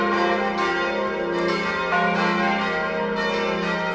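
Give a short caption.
Festive full peal (distesa) of the five largest bronze bells of a nine-bell ring in F, swung electrically so that they strike in overlapping, irregular rounds, the largest only half-swinging, a ringing that calls the faithful to Sunday Mass.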